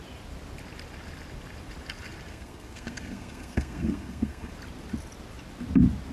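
Knocks and bumps against a plastic Perception Pescador 12 kayak's hull as a hooked fish is grabbed at the water and lifted aboard by hand, starting about three and a half seconds in. A single sharp thump about five and a half seconds in is the loudest.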